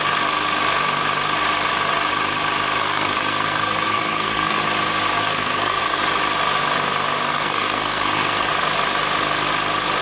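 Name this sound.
car engine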